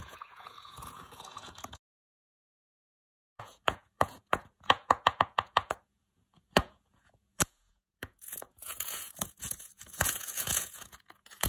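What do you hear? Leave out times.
Tiny sneakers worn on fingers tapping on a hard tabletop and crunching small candies and objects underfoot.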